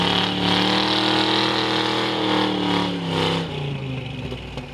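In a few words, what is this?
truck engine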